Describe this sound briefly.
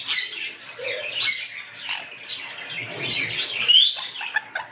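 Sun conures calling in a rapid string of short chirps and squawks.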